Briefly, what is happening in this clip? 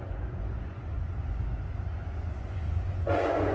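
Commuter train horn blasts.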